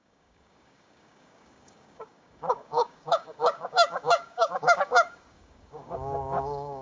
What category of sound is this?
Soundscapes > Nature